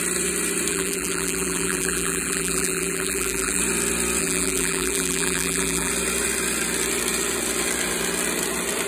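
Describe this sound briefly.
Industrial thickness planer running steadily with a constant motor hum and a hiss of cutting while a hardwood beam feeds through it.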